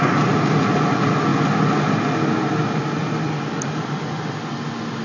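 Steady mechanical hum and hiss of a running fan, slowly getting quieter, with a brief high click about three and a half seconds in.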